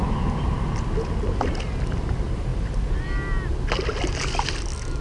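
A hooked carp thrashing and splashing in shallow water at the bank edge, in a dense burst about four seconds in, over a steady low rumble.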